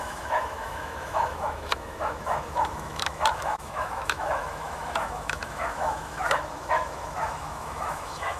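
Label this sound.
footsteps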